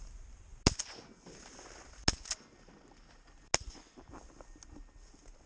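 Three shotgun shots, about a second and a half apart, each a sharp crack.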